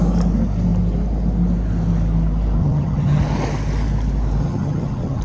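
Boat engine running with a steady low hum, over the wash of water and wind noise on the microphone; a brief rushing swell comes about three seconds in.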